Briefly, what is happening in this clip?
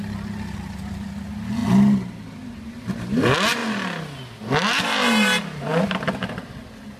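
Lamborghini Huracán Spyder's V10 idling steadily.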